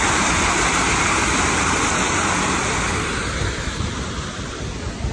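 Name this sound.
waterfall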